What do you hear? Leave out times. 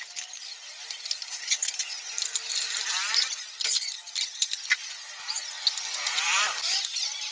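A hard plastic engine cooling shroud being handled and pushed onto a scooter engine's aluminium cylinder: scraping and rubbing in short strokes, with a few sharp clicks and knocks of plastic on metal.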